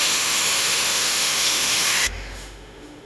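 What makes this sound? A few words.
water tap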